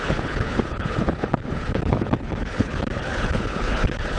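Steady road and wind noise from a moving vehicle, with a low rumble and many short clicks and knocks throughout.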